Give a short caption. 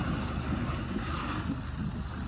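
A herd of Mangalitsa and Berkshire pigs grunting and jostling at a wooden feed trough as pig feed is poured in from a sack.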